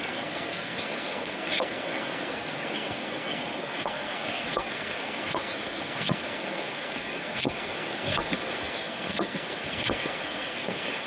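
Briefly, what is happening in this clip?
Kitchen knife slicing an onion on a wooden cutting board.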